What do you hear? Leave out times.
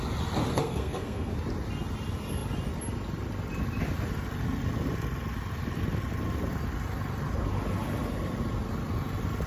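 Engine and road noise of a motor vehicle driving along a road, heard from on board and running steadily.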